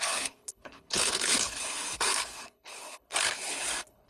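Cordless impact driver with a socket extension spinning out the side-cover bolts of a small single-cylinder mini bike engine, running in about half a dozen short bursts with brief pauses between them.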